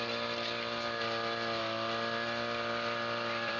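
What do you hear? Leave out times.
Small portable engine-driven water pump running steadily at constant speed, pumping water from the pond into the fire hoses.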